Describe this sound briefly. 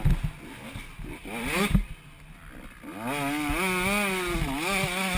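Dirt bike engine being ridden hard.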